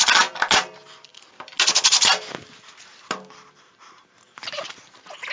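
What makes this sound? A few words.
cordless drill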